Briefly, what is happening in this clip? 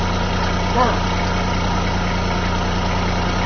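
Compact tractor engine idling steadily, a constant low hum.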